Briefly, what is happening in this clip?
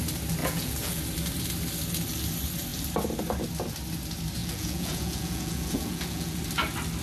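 Kobe beef sizzling on a hot steel teppan griddle over a steady low hum, with a few sharp clicks of metal spatulas and knife against the plate.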